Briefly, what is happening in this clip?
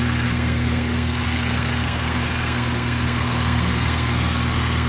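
Bench buffing machine running steadily, its motor humming, with an even hiss from the Norwalk juicer's metal feed tube being pressed against the spinning buffing wheel to polish it.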